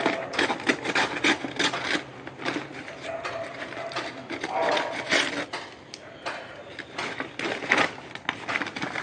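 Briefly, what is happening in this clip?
Brown paper courier package rustling and crinkling as it is handled, in a run of irregular crackles and scrapes.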